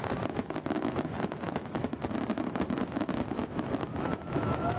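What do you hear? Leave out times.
Aerial fireworks shells bursting in a dense, unbroken barrage.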